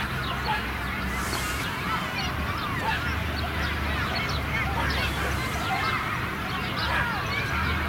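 Distant crowd of children shouting and cheering, many high voices overlapping continuously, over a low rumble of wind.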